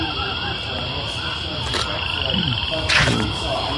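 Outdoor animal chorus: a steady high buzz under rows of short repeated calls, with one sharp click about three seconds in.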